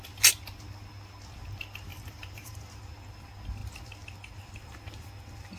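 Small taps, clicks and rustles as baby macaques handle a doll and plastic toys on a blanket, with one sharp knock about half a second in, over a low steady hum.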